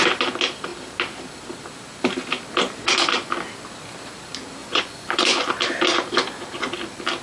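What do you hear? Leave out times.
Irregular metallic clicks and clinks, some with a short ring, from a small hand tool working bolts into the metal bracket under an office chair seat as they are tightened.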